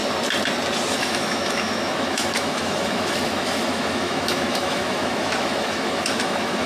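Round-keycap DIVIPARD wireless keyboard being typed on: sparse, soft key taps, not so loud, over a steady background hum. Two sharper clicks come about half a second in.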